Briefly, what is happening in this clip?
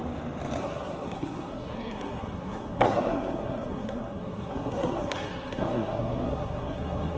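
Skateboard wheels rolling steadily on a concrete bowl, with several sharp knocks and thuds as the board strikes and lands on the concrete.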